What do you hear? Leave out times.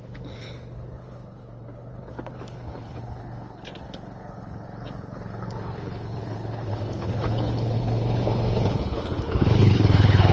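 Motorcycle engine running with a steady low hum that grows louder.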